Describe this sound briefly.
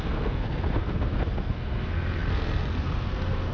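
Steady road traffic noise from trucks and motorcycles on a busy highway, heard from a moving bike, with a heavy low rumble and no single standout event.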